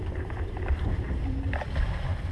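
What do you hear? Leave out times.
TGV high-speed train running, heard from inside the passenger carriage: a steady low rumble with scattered clicks and knocks.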